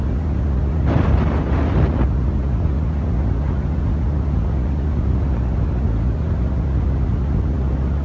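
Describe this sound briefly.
Woodworking machine running with a steady low hum.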